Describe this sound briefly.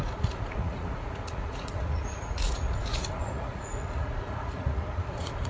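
Square origami paper rustling and crinkling under the fingers as a fold is opened out and pressed.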